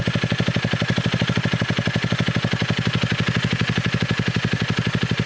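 Honda motorcycle's piston engine idling at the exhaust, puffing out a rapid, even train of exhaust pulses. Each pulse is what is left of one combustion stroke in the cylinder.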